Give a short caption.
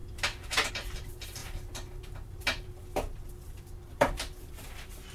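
Irregular sharp clicks and light knocks of bumper-strip hardware being handled.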